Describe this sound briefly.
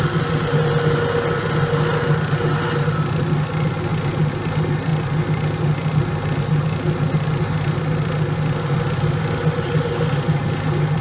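Grizzly wood lathe running with a steady hum while a hand-held turning tool cuts the spinning wooden blank.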